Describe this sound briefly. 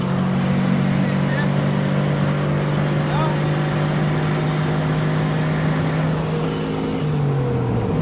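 Turbocharged 6.0-litre LS V8 in a 1995 GMC K2500 pulling hard under acceleration, heard from inside the cab.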